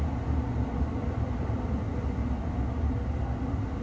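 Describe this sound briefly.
JR Shikoku 1000-series diesel railcar running along the line, heard from the front of the car: a steady drone from the engine mixed with wheel and rail noise.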